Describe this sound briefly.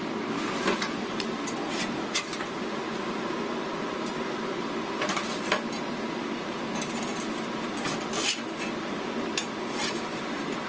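A metal spatula scraping and clinking against a stainless steel pan and the smoker's grill racks as smoked pork is lifted out: scattered sharp clinks over a steady hum.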